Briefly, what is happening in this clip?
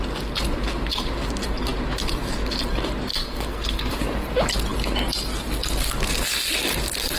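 Close-miked biting and chewing of a crispy, flaky layered pastry bun: a continuous crackle of crust flakes crunching between the teeth and fingers.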